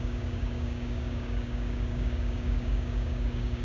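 Steady room noise in a pause between words: a low, even rumble with a constant electrical-sounding hum over it, unchanging throughout.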